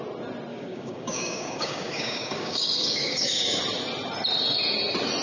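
Badminton rally: sharp racket hits on the shuttlecock and short high-pitched squeaks of shoes on the court floor, starting about a second in, over a low hum of the hall.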